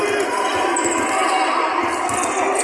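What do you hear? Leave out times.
Basketball bouncing on a hardwood court during live play, irregular dribbles and thuds, mixed with players' voices calling out in a large, echoing hall.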